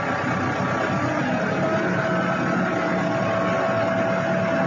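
FDI Sambron telehandler's diesel engine running steadily with a thin steady whine over it, as the boom lowers a slung stone obelisk into place.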